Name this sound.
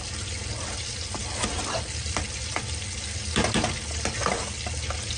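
spoon stirring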